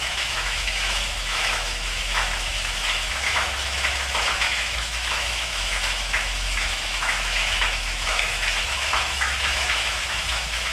Tallinn, Kopli, manhole
manhole at slope near street
Tallinn, Estonia, 17 April